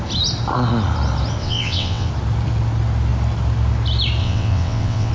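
A small songbird chirping in short, quick, falling calls, four times over a few seconds, above a steady low hum.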